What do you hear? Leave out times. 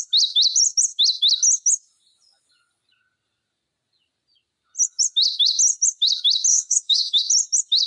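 A cinereous tit singing.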